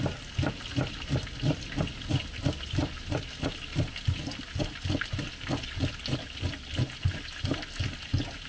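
Kitchen knife chopping fresh dill on a wooden cutting board: steady, even knocks of the blade on the board, about three a second, over a steady background hiss.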